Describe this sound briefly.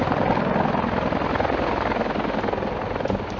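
CH-53 heavy-lift helicopters running close by at low hover, their rotors beating in a steady, rapid chop over the engine noise.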